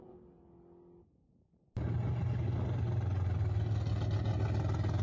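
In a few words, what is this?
car engine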